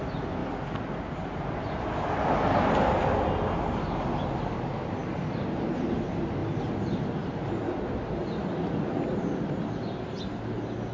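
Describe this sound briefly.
Boeing 787-8 Dreamliner's Rolls-Royce Trent 1000 turbofan engines passing overhead on approach to landing.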